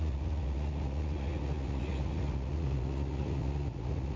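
Cessna's single piston engine and propeller droning steadily in flight, heard inside the cabin.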